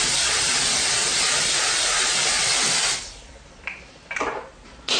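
Makeup setting spray misted onto the face: a long, continuous hiss that stops about three seconds in, followed by a few light clicks, the sharpest near the end.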